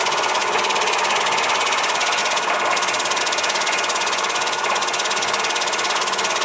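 Industrial conveyor-fed meat slicer running steadily, its blade chopping a slab of steak into thin slices in a rapid, even clatter.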